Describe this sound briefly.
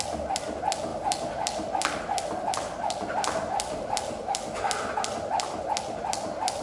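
Jump rope slapping a concrete floor in a fast, steady rhythm as the jumper skips continuously, each turn a sharp tap.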